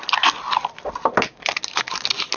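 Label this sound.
card pack wrapper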